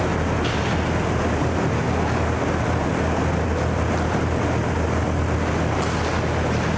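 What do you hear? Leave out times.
Steady rumbling rink noise of an inline hockey game, with a constant low hum and a few sharp clacks of sticks and puck on the rink floor scattered through.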